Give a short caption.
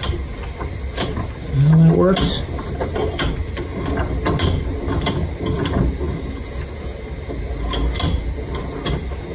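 Cast-iron Columbian bench vise being worked apart by hand: irregular metallic clicks, knocks and clanks from its screw and jaw, with a few sharp clanks standing out.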